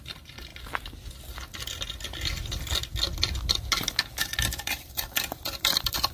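Footsteps crunching on dry, twiggy dirt ground: a quick, irregular run of clicks that grows denser about halfway through, over a low rumble, with a heavier thump near the end.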